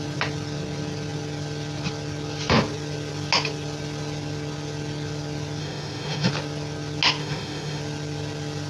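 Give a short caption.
Kitchen knife cutting through raw peeled taro and striking a wooden cutting board.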